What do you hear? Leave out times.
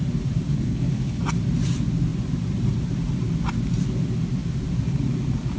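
Dip-pen nib scratching across sketchbook paper in about a dozen short, faint strokes, over a steady low hum of room noise.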